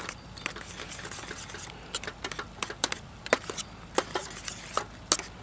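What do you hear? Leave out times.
Spoon stirring thick instant mashed potatoes in a stainless steel pot.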